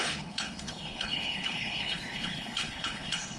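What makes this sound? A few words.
hand tools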